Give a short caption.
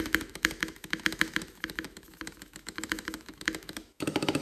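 Typing sound test on a Melgeek Mojo68 plastic-edition mechanical keyboard: a fast, dense run of keystrokes.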